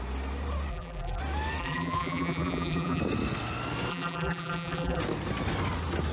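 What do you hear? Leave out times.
Lifted Geo Tracker's four-cylinder engine heard from inside the cab while driving off-road: a whine repeatedly rises as it accelerates and drops back at the gear changes of its manual gearbox. Scattered knocks from the body and suspension over the rough track.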